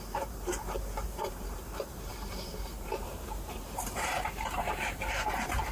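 Close-up chewing of a crispy-shelled birria taco: scattered soft wet mouth clicks, then a denser run of crackly chewing about two-thirds of the way through.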